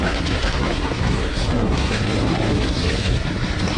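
A mountain bike running fast down a wet dirt trail: wind buffets the microphone over a low rumble of tyres on the ground, with many small knocks and rattles from the bike as it goes over bumps.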